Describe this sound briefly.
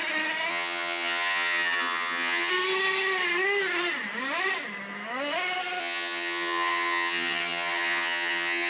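Radio-controlled truck's motor revving up and down over and over as it slides and spins on snow, a buzzing note whose pitch keeps rising and falling with the throttle.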